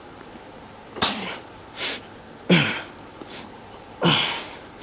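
A man breathing hard and sharply through a set of dumbbell hammer curls: hissing breaths come about every second and a half. Three of them carry a short grunt that drops in pitch.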